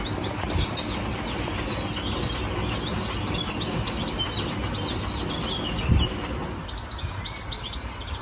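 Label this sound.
washing machine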